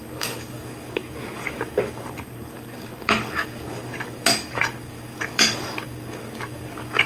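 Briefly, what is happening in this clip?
Someone chewing a mouthful of egg fried rice, with a metal spoon clinking and scraping on a ceramic plate as more rice is scooped.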